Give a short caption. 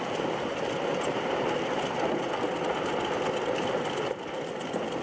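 Electric off-road golf cart driving along a dirt trail: a steady motor and drivetrain hum with tyre noise.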